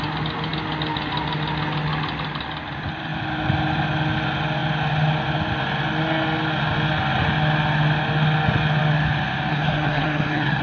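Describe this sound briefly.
Diesel engines of farm tractors and an excavator running steadily at idle, a low even hum.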